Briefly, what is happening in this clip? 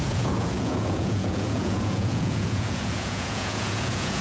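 Water pouring through a large water wheel as it turns: a steady rushing, which becomes deeper and louder.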